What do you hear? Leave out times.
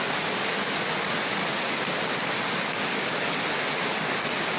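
Heavy rain falling steadily, a dense even hiss with scattered sharper drop hits.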